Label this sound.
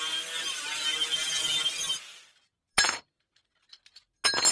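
angle grinder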